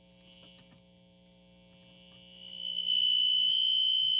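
The loudspeaker of a 1954 Crosley E20TN tube table radio gives out a piercing high-pitched squeal over a low hum. The squeal swells from faint to very loud in the second half, then cuts off suddenly. It is the fault that is still present after the recap.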